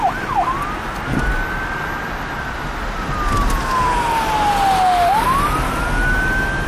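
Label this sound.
siren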